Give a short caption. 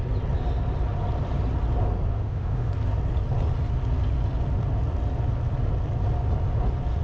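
Wind buffeting the microphone on a moving bicycle: a steady low rumble.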